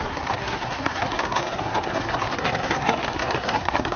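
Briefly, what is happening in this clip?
Several horses galloping, a dense steady patter of hoofbeats, with a horse-drawn wooden cage cart rolling along with them.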